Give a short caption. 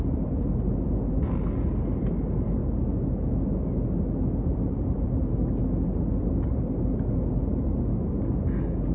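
Steady low rumble of jet airliner cabin noise in flight.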